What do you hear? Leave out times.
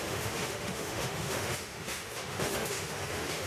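Antique hit-and-miss stationary gas engines running, several at once: a dense, uneven clatter of exhaust pops and mechanical clicks from the single-cylinder, hopper-cooled engines.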